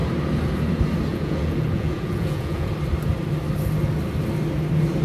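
Steady low rumble of outdoor urban background noise with a faint, even hum running through it.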